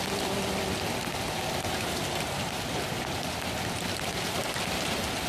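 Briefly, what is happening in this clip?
Light rain pattering on garden leaves and flowers, with many scattered sharp drop ticks.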